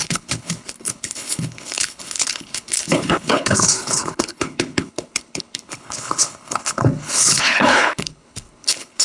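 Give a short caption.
Close-up kitchen sounds of raw chicken being prepared on a wooden cutting board: quick taps, clicks and scrapes of hands, utensils and seasoning on the board and meat, in clusters with short pauses.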